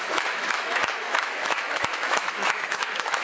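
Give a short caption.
Audience applauding: steady, dense clapping of many hands.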